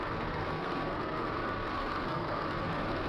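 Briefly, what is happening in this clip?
Electric trolley car running on the rails through a tunnel, heard from inside the car: a loud, steady rumble and rattle of wheels and running gear with a faint steady hum above it, echoing off the tunnel walls.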